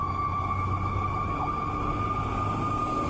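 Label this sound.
fire engine siren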